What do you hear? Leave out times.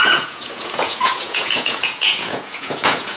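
Three-week-old French bulldog puppies whimpering as they play.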